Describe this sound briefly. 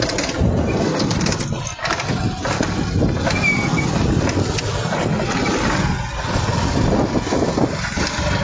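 Motorcycle engine running under load with two people aboard on a rough dirt track, mixed with wind on the microphone.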